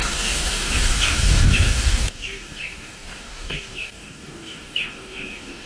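Wind buffeting the microphone as a loud low rumble that cuts off suddenly about two seconds in. All the way through, a bird repeats short falling chirps, about two a second.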